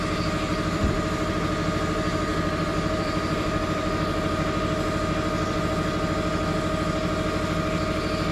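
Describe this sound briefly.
Air compressor running steadily under the constant hiss of air and grit from a sandblasting gun inside a DIY glass-tank blasting cabinet.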